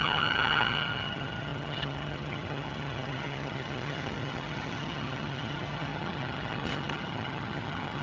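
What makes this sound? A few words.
ambulance siren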